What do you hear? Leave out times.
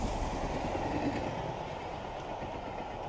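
Two LMS Stanier Class 5 4-6-0 steam locomotives, running double-headed on a passenger train, pass at speed.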